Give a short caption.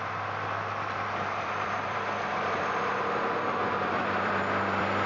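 Ford 8830 tractor's turbocharged six-cylinder diesel running under load as it pulls a New Holland BB940 large square baler past.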